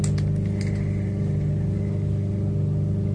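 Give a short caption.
Lucana Spin 40 spinning reel handled and cranked by hand: soft whirring of the rotor and bail turning, with scattered sharp clicks from handling it. A steady low hum runs under it all.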